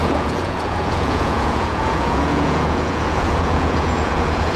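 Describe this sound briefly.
Crawler bulldozer's diesel engine running under load while pushing dirt and rock, its engine note dropping and rising several times as the load changes, with scattered knocks over the noise of the work.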